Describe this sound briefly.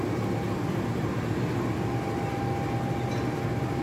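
CC 206 diesel-electric locomotive idling steadily while standing, its engine a loud, even low hum.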